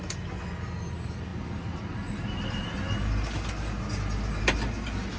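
Massey Ferguson tractor engine running steadily, heard from inside the cab while pulling a big square baler. A few light clicks sound, and a deeper rumble swells for about a second and a half past the middle.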